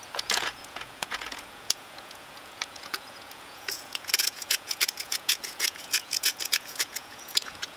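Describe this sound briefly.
A small seasoning container rattles and clicks as spices are sprinkled over raw chicken.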